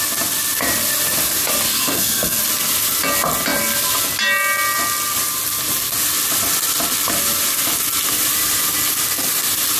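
Diced onions sautéing in a pot with a steady sizzle as a wooden spoon stirs and scrapes them. The spoon knocks against the pot a few times, loudest about four seconds in.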